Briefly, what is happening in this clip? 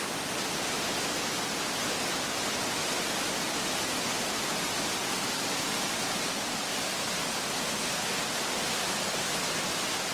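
Waterfall pouring into churning white water close by: a loud, even rush of water that holds steady throughout.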